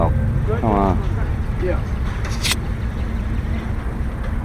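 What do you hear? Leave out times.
Steady low rumble of idling vehicles.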